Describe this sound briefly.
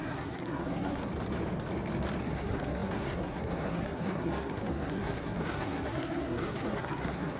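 Car driving on a dirt road, heard from inside the cabin: a steady mix of engine and road noise.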